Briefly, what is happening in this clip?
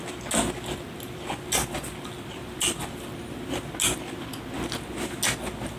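Close-up eating sounds: irregular chewing, crunching and wet mouth clicks as a person eats pork larb with raw fresh vegetables and sticky rice by hand, with a few longer stretches of chewing.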